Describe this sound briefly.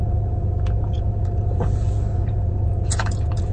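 Soft chewing of tapioca boba pearls, with a few sharp mouth clicks, over a steady low hum.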